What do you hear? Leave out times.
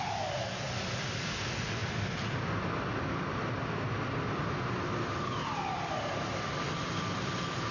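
Steady industrial roar of a blast furnace cast house during tapping.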